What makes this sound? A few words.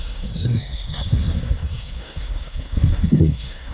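birds and insects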